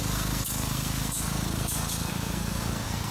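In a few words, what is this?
vehicle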